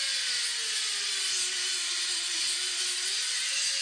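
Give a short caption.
Steady loud hiss of a gas torch flame heating rivets in a firebrick rivet hearth.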